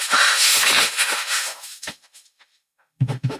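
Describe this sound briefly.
Ballpoint pen writing on paper: a run of short, quick strokes.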